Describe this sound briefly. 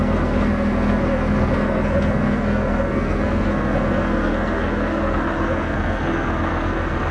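Wheat thresher running steadily with a low engine drone.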